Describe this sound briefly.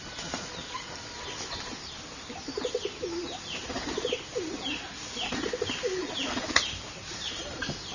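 Domestic pigeons cooing in low, repeated calls, with several short bursts of wing flapping.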